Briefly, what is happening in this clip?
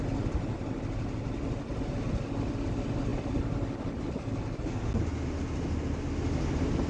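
Coach bus cruising at highway speed, heard from the driver's cab: a steady engine drone with road noise.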